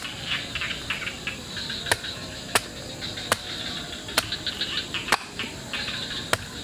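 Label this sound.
machete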